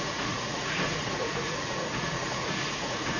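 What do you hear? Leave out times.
Treadmill running with a man walking on it.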